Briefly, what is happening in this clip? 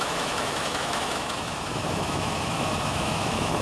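Engines and threshing machinery of vintage combine harvesters running steadily, with a Ford tractor's engine alongside, while grain is augered from a red combine into a tractor trailer.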